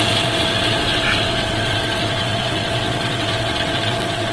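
Sound decoder in an HO scale Alco C425 model locomotive playing a steady diesel engine sound through its small speaker as the train shoves cars back, easing slightly in loudness.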